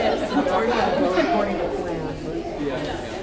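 Indistinct chatter of several overlapping voices, children's among them, with no single clear speaker.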